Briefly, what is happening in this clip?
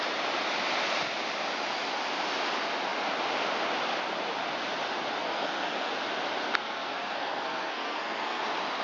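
Steady noise of a stormy sea's surf breaking on rocks below.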